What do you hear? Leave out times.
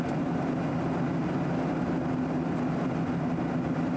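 Steady in-flight cabin noise inside a Boeing 737-800: the constant drone of its CFM56 turbofan engines and rushing airflow, with a steady low hum underneath.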